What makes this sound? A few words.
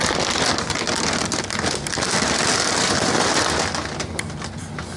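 plastic bag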